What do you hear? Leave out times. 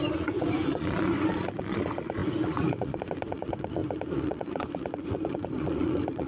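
Motorcycle engine running steadily under way, its rapid even firing pulses carrying over road noise.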